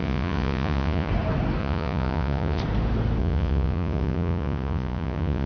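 Street traffic noise: a steady low rumble of vehicles on the road, with a single sharp click about three seconds in.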